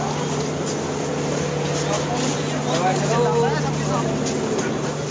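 Busy market street: a steady low engine hum runs on and then cuts off suddenly just before the end, among the chatter of passing people's voices and small clicks and knocks of street traffic.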